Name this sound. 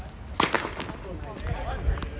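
tennis ball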